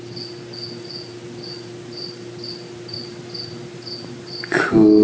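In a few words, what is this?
cricket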